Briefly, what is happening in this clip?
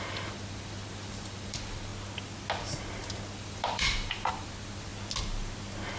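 Scattered light clicks and taps, about ten, at irregular intervals as pumpkin purée is tipped out of a plastic tub into a stainless steel mixing bowl.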